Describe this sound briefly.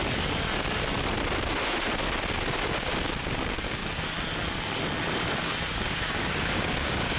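125cc two-stroke racing kart engine running hard at speed, loud and heavily mixed with wind buffeting on the onboard microphone.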